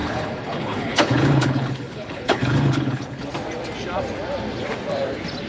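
Indistinct voices of people talking in the background, with a few sharp clicks scattered through.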